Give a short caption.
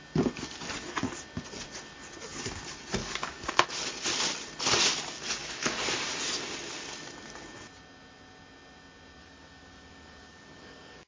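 A cardboard shipping box being handled and hands rummaging through loose foam packing peanuts.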